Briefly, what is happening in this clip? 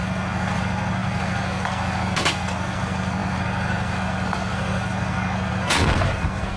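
Small-arms fire: short bursts of automatic rifle or machine-gun fire.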